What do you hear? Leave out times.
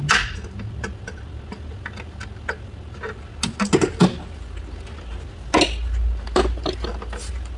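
Hands working behind a plastic intake plenum, struggling to reach and free a hose: scattered clicks, scrapes and small knocks over a steady low hum.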